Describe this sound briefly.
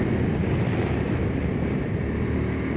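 The Voge DS900X Valico's two-cylinder engine pulls in fourth gear from low revs, under a loud rush of wind as the bike gathers speed.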